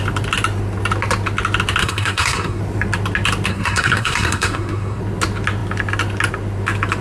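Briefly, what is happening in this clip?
Typing on a Keychron Q11 split mechanical keyboard in a CNC aluminium case, with Gateron G Pro Red linear switches and OSA PBT keycaps.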